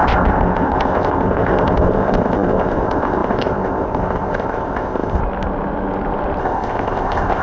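Mountain bike ride picked up by a chest-mounted camera: steady wind and rolling rumble on the microphone, with many sharp clicks and rattles throughout.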